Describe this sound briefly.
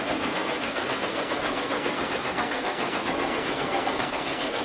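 Steady cab noise of Norfolk & Western Class J No. 611, a 4-8-4 steam locomotive, running at speed: an even rush of steam hiss and running-train sound.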